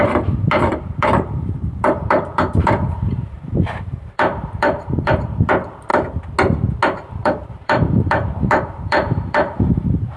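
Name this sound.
hammer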